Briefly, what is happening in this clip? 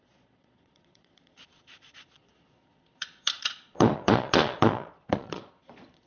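Edge of a small leather strap being rubbed by hand with a finishing tool: a few faint scrapes.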